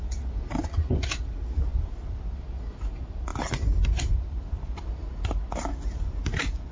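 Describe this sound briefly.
Glossy Topps baseball cards being slid off the front of a handheld stack and tucked behind it, one after another.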